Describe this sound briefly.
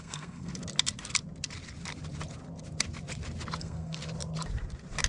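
Light clicks, ticks and scrapes of hand-wiring an electrical receptacle: copper wire ends being bent with lineman's pliers and the receptacle's terminal screws turned with a screwdriver. A faint low hum comes and goes behind it.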